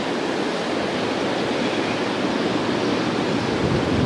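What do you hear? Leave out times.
Steady outdoor background noise, an even hiss with no distinct events.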